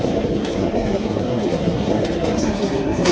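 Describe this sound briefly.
Passenger train running at speed, heard from inside the carriage: a steady rumble of wheels on the rails.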